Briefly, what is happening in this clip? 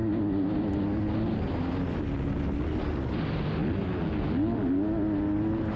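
Yamaha YZ250F motocross bike's single-cylinder four-stroke engine revving hard and constantly changing pitch as the throttle is worked.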